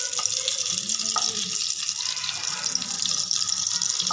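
Chicken patties shallow-frying in hot oil in a pan: a steady sizzle with fine crackling pops, and a brief scrape of a spatula near the end as one patty is lifted.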